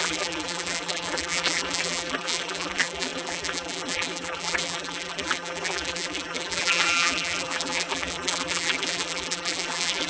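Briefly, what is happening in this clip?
Steady rain-like hiss of noise.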